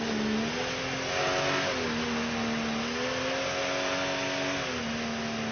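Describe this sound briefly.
Off-road 4x4's engine revving hard and held at high revs, rising and dipping in pitch, over the hiss of tyres spinning in wet mud as it struggles for grip on a rain-soaked climb.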